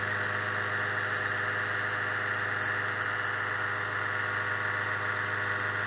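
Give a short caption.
Paramotor engine and propeller running steadily in flight: one constant, unchanging drone at cruise throttle.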